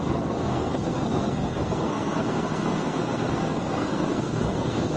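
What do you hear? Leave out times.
Motorcycle engine running steadily under wind rush on the microphone while riding along a road.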